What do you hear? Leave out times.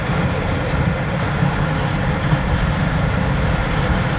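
Skateboard wheels rolling at about 25 mph on asphalt.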